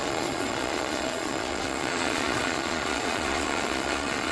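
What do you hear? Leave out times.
Portable butane gas torch burning with a steady hiss as it heats a motorcycle frame to soften it for bending.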